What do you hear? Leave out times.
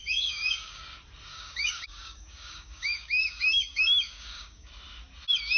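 Birds chirping.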